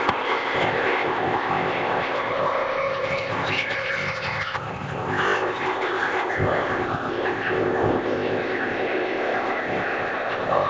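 Several 600cc racing motorcycles passing at speed, their engines at high revs with the pitch rising and falling through the corners. There is a brief dip about five seconds in, and the sound cuts off suddenly near the end.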